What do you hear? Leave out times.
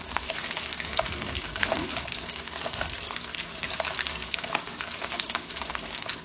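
A whole marinated chicken frying in hot oil in a wok: a steady sizzle with a dense crackle of popping oil.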